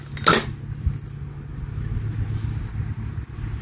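A single sharp metal clink of hand tools knocking together in a plastic tool box about half a second in. A steady low hum runs underneath.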